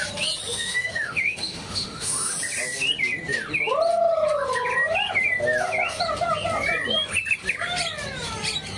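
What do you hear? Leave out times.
Several caged birds singing at once, including white-rumped shamas (murai batu): a dense, continuous mix of quick whistled notes, rising and falling glides and chirps.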